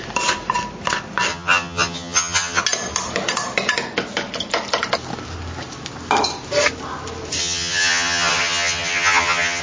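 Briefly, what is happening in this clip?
A spoon beating eggs with chopped onion and green chilli in a small steel bowl, clinking quickly and repeatedly against the metal.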